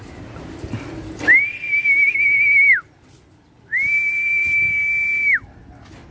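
Two long, steady, high whistles about a second apart, each sliding up at the start and dropping off at the end: a pigeon fancier whistling to call his racing pigeons down into the loft.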